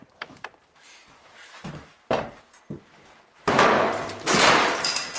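Forcible-entry demonstration: a sharp strike about two seconds in, then a loud crash of about two seconds as a door is forced through its wooden jamb, from a Halligan bar driven into the jamb and the wood splitting.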